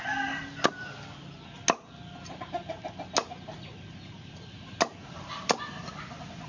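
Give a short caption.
A knife chopping through crispy pork belly crackling onto a wooden cutting board.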